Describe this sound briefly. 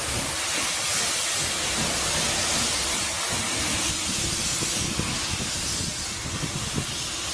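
Steam locomotive letting off steam.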